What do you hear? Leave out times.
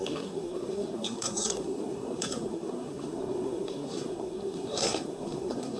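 A person chewing a mouthful of instant ramen noodles, with scattered short clicks and taps.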